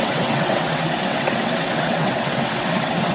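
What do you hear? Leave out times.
Shallow stream rushing over rock ledges: a steady noise of flowing water.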